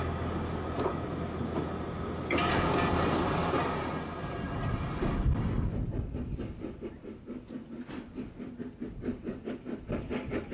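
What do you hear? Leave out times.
A train on a heritage railway running.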